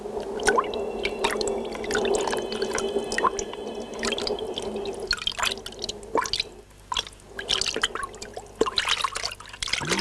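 Bath water dripping and splashing: many irregular drops, over a steady wash of water noise that stops about halfway through.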